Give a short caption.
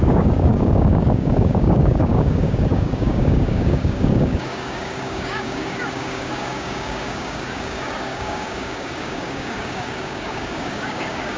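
Wind buffeting the microphone over surf, with a steady motorboat drone as a banana boat is towed across the sea.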